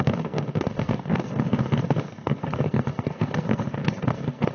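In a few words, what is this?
fireworks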